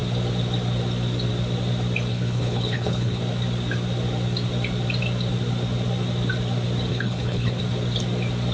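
Aquarium filter running: a steady low hum with faint, scattered plinks of dripping or bubbling water.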